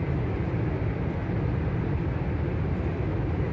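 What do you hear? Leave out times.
Horseshoe Falls at Niagara, water pouring over the brink with a steady, deep rushing sound that never lets up.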